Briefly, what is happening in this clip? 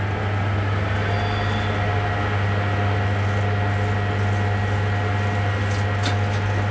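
Running train heard from inside the driving cab.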